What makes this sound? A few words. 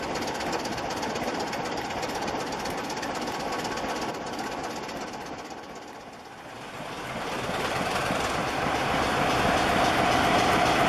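train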